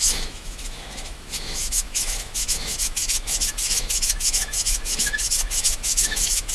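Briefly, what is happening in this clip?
Multi-grit fingernail file buffing a scrape out of a plastic action figure: faint, rapid back-and-forth rubbing strokes, pausing briefly a few times.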